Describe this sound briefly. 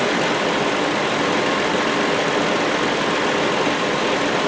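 A 2007 Hyundai Sonata's 3.3-litre V6 idling steadily with the A/C switched on, heard under the open hood.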